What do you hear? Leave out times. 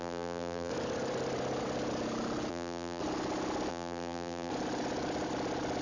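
Fiat 650cc engine running steadily on a bench, loud and close up.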